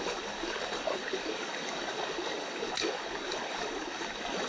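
Small mountain brook babbling and trickling over stones, with two short sharp clicks a little past halfway.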